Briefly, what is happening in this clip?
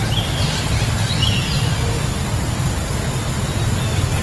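Outdoor ambience.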